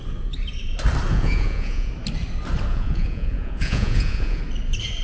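Badminton doubles rally on a wooden gym floor: sharp racket strikes on the shuttlecock every second or so, with players' feet thudding on the boards and shoes squeaking briefly.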